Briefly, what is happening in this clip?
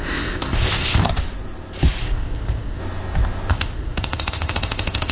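Computer mouse clicking: a few scattered clicks.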